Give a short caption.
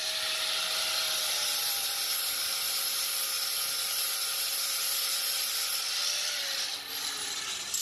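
Angle grinder with an 80-grit disc grinding the corners of a cast disc-brake caliper, a steady whine over a rasping grind, taking metal off so the caliper slides freely in its tight bracket.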